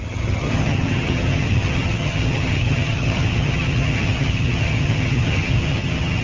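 N700-series Shinkansen passing through the station at speed without stopping: a loud rush of air and rolling wheels that builds about half a second in and then holds steady, with a high hiss over a deep rumble.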